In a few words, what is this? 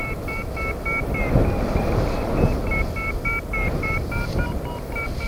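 variometer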